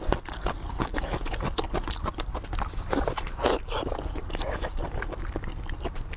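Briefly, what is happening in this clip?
Close-miked chewing and biting of braised pork: a steady run of quick wet clicks and mouth smacks.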